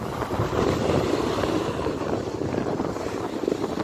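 Wind buffeting the microphone during a slow glide down a ski slope, over a continuous gritty scraping hiss of edges sliding on snow.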